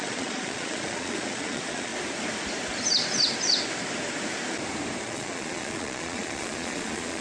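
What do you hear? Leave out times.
A bird calling with short, quick, downward-sliding chirps.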